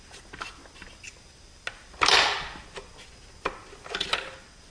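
Plastic intake manifold of a 5.3 L LS V8 being handled on a workbench: scattered light clicks and taps, with one louder knock a little over two seconds in.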